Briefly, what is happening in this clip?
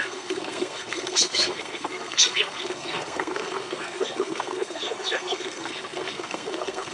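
Small pond waterfall running steadily into the water, with frequent sharp splashes and gurgles on top.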